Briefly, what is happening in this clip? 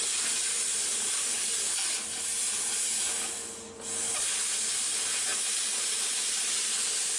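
Handheld air plasma cutter cutting 14-gauge sheet steel.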